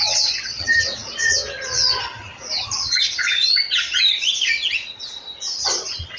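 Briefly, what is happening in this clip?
Many songbirds of mixed kinds singing and chirping at once, a dense tangle of quick high notes and warbles.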